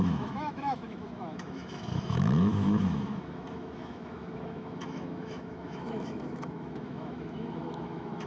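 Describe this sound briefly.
Lifted off-road ZAZ Zaporozhets revving hard in sand: the engine rises and falls in repeated bursts, eases off mid-way.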